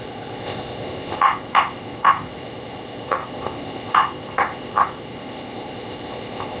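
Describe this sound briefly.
Kitchen knife striking a wooden cutting board as garlic cloves are crushed and cut: sharp single knocks in short irregular runs, about sixteen in all.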